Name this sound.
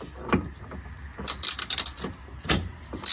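ratchet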